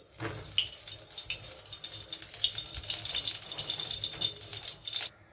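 Cooking oil poured into a hot metal kadhai on the gas, sizzling and crackling in the pan; the sound cuts off suddenly near the end.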